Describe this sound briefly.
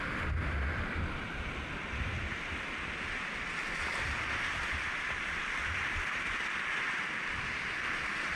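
Whitewater rushing and churning around a kayak running a steep creek rapid, with low wind rumble on the microphone.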